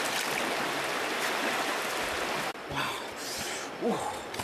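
Shallow river rushing steadily over rocks, cutting off suddenly a little over halfway through to quieter surroundings with a few short knocks.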